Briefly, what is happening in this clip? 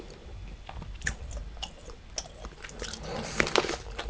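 Close-miked chewing of seafood: many small wet clicks and crunches of the mouth working through chewy food.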